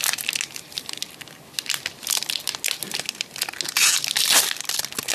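Clear plastic wrapper of a trading-card box-topper pack crinkling in scattered crackles as it is handled and opened, louder about four seconds in.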